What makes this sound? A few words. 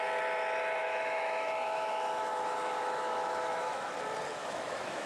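model train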